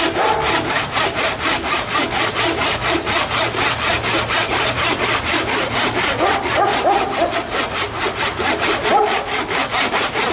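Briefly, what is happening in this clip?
Hand saw cutting into a standing tree trunk, with fast, even back-and-forth strokes and some squeaks from the blade in the wood.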